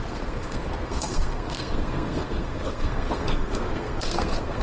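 Close-up biting and chewing of a sausage-shaped skewered snack, with sharp wet mouth clicks coming irregularly throughout.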